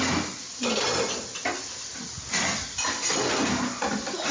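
Kitchen dishes and utensils clattering and scraping in about five short bouts.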